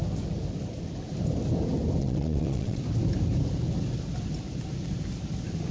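Thunder rumbling low and continuously, swelling and easing in slow waves with no sharp crack.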